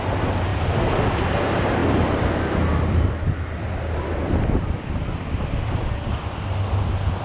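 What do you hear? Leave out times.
Ocean surf breaking and washing on a sandy beach, a steady rushing noise, with wind buffeting the microphone on and off.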